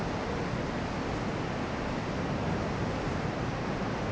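Stormy ocean surf breaking on a rocky shore, a steady, even rush of waves with no single crash standing out, and wind blowing across the microphone.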